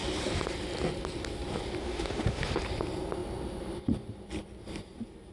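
Wooden beehive parts being handled: a string of light clicks and knocks, with one louder thump about four seconds in.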